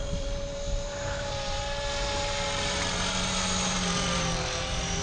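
Blade Fusion 360 Smart electric RC helicopter flying, its motor and rotors making a steady whine with a rushing hiss. It grows louder toward the middle as it comes nearer and eases near the end, with slight shifts in pitch as it flies what is likely a loop.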